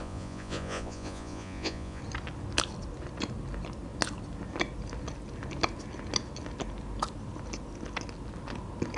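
Close-up sounds of a person biting into and chewing an iced cinnamon roll, with sharp irregular mouth clicks and smacks every half-second to second.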